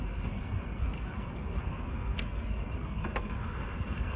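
Steady low rumble of wind on the microphone and tyres rolling on asphalt during a bicycle ride, with a few sharp clicks in the second half, the loudest near the end, and faint high chirps.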